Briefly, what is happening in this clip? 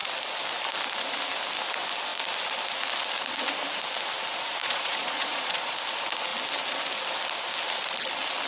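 Old-record surface noise: a steady hiss with scattered random clicks and pops.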